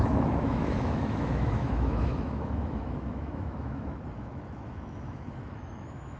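A passing road vehicle, loudest at the start and fading steadily away over several seconds.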